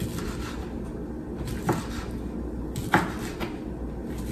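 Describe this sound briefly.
Chef's knife slicing andouille sausage on a wooden cutting board.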